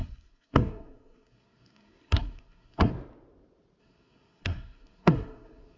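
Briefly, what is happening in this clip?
Hammer driving roofing nails through asphalt ridge cap shingles.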